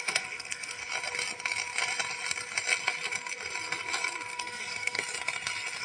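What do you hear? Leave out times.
Stick (arc) welding with a small inverter welder: the electrode's arc crackling and sizzling steadily as it burns.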